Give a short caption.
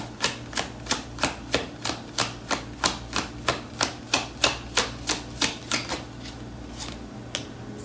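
Tarot deck being overhand-shuffled by hand.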